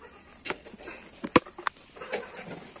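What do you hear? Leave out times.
A chicken clucking in short repeated calls, over small handling clicks and taps as coriander seeds are shaken out of a plastic tub into a hand.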